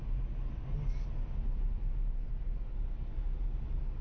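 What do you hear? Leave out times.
Inside a BMW's cabin at speed: engine and road noise as a heavy, steady low rumble.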